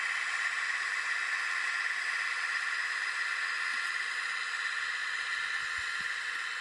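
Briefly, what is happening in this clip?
RC model tractor running under load, a steady high mechanical whine with many overtones.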